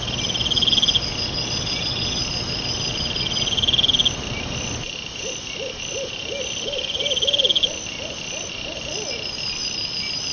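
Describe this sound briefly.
Night insects, crickets, chirping in regular repeated pulses over a steady hiss.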